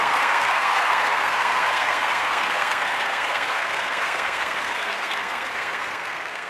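Recorded audience applause played as a segment break, a dense steady clapping that slowly fades.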